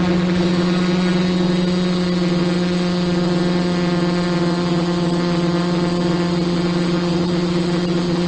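F450 quadcopter's brushless motors and propellers buzzing steadily at one constant pitch while it hovers in place.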